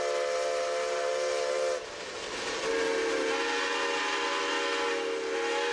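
Steam locomotive whistle sounding a long, steady chord that breaks off about one and a half seconds in, slides down briefly, then sounds again a second later and holds.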